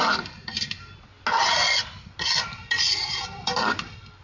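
Metal spatula scraping and stirring through vegetables in a metal karahi, turning a spiced taro-stolon and fish-roe curry: about six rasping scrapes at uneven intervals, one longer stroke about one and a half seconds in, the last a little before the end.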